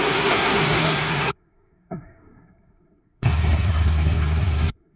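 Car engines in quickly cut clips: a Ford Mustang engine on a chassis dyno running with a slowly rising pitch for about a second and a half. After a short gap, an engine with its valve covers off and the rocker arms exposed runs steadily with a deep rumble for about a second and a half, then cuts off.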